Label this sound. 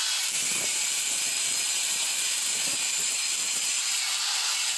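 angle grinder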